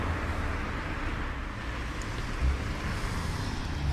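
Steady low rumble and hiss of a car's road and engine noise at low speed.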